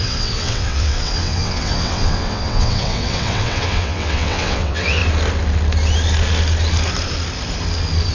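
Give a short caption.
Electric motor of a Tamiya TT-01D RC drift car whining at a high pitch.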